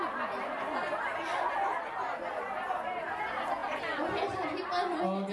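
A crowd of many people talking at once in a large hall, with a single voice rising above the hubbub in the last couple of seconds.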